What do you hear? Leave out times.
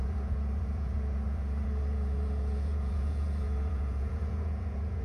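Caterpillar 320D hydraulic excavator's diesel engine running steadily while it digs.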